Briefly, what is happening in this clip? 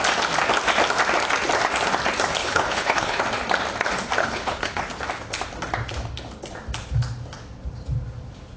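Theatre audience applauding.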